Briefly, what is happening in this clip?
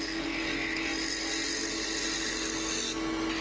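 Wood lathe running with a steady hum while a 3/8-inch detail gouge cuts the spinning wood.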